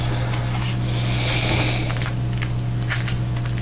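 Soft rustling and a few short clicks of hands handling things at a desk, over a steady low electrical hum.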